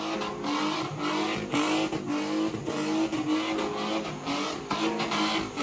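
Toyota DX's 4A-GE 20-valve four-cylinder engine revving up and down about twice a second under hard driving, with tyres squealing.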